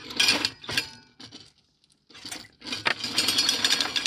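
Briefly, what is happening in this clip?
Anchor chain rattling as it is paid out over the bow of a sailboat while anchoring. It comes in several short runs of clatter.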